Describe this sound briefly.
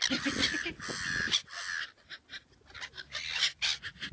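A flock of black-headed gulls calling over and over at close range.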